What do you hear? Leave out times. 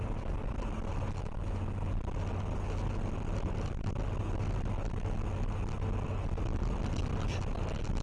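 Steady road, tyre and engine noise inside a car cruising at speed, heard through a dashcam microphone, with a deep rumble.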